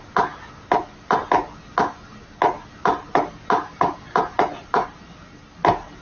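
Stylus tip clicking against a tablet screen during handwriting: a run of short, sharp, irregular clicks, two or three a second, with a pause of about a second near the end.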